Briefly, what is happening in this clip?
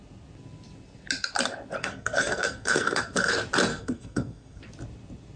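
Metal screw lid being twisted onto a glass jar.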